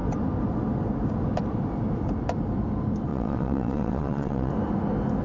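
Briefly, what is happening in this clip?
Mercedes-Benz SLS AMG E-Cell electric sports car driving, heard as a steady rumble of tyre and wind noise with no engine note.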